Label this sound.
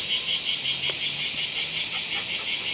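insects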